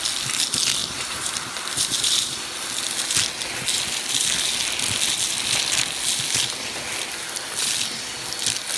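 Vacuum cleaner running, its hose nozzle sucking up dirt and small pebbles off cardboard: a steady rush of air over a faint motor hum, with grit and stones clattering up the hose throughout.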